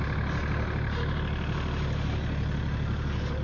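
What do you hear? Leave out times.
Farm tractor pulling a hayride wagon: the engine's steady low running and the wagon rolling along. Short bursts of riders' voices come in a few times in the background.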